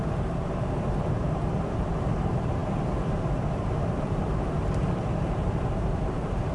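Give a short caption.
Steady low drone of a car cruising at highway speed, heard from inside the cabin: engine and tyre road noise with no changes.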